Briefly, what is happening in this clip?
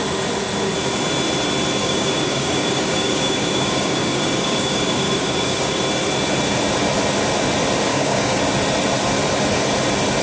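Steady gas-turbine whine and hiss from an AH-64D Apache Longbow sitting on the ground with its rotors stopped, several steady tones over a continuous rush.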